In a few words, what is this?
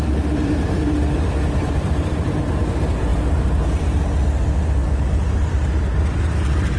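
freight train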